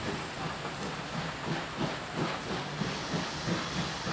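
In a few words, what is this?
steam train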